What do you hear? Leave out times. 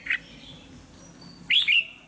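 Red-whiskered bulbul singing.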